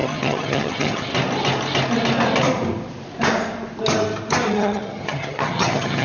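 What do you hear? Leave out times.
HIGHTEX 204-370 heavy-duty two-needle sewing machine stitching leather upholstery in a fast run of stitches.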